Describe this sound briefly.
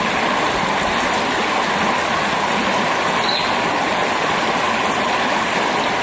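Steady rush of flowing stream water.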